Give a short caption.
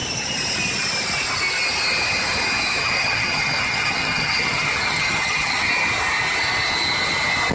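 The Shockwave Jet Truck's three jet engines running with the truck standing on the starting line.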